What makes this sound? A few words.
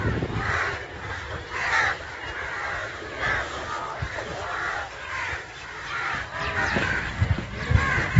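crow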